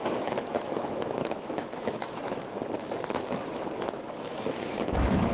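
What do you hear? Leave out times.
Fireworks and firecrackers going off nonstop, many at once, a dense crackle of bangs and pops.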